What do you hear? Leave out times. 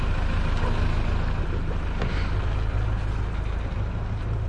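Boat engine idling steadily, a low even rumble.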